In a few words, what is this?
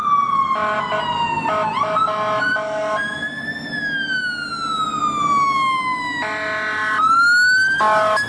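fire engine siren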